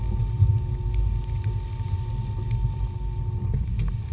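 A boat's twin outboard motors running, a steady low rumble with a faint steady whine, mixed with wind buffeting the microphone.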